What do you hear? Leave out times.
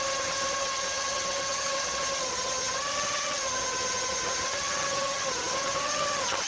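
FPV quadcopter's brushless motors and propellers whining steadily.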